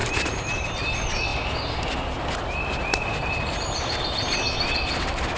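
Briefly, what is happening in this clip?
Woodland dawn chorus: many birds repeating short down-slurred chirps, with crows cawing.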